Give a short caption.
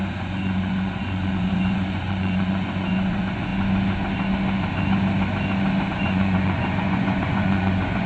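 Kubota DC-70 Plus rice combine harvester's diesel engine running steadily, with an evenly pulsing low hum under a broad mechanical rattle.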